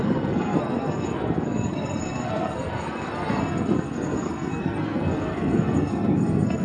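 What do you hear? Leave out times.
Agusta A109 helicopter flying a display pass overhead: a steady rumble of rotor and turbine engines with a faint high turbine whine, swelling and easing a little as it manoeuvres.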